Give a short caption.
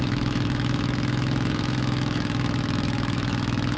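International Harvester Cub Cadet garden tractor engine running steadily under load while pulling a single-bottom moldboard plow through sod.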